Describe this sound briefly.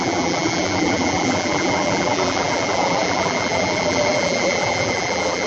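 Eight-car Ma On Shan Line electric train running in along the platform and braking to a stop: a steady high-pitched tone over a rumble, with a lower motor whine falling in pitch as it slows.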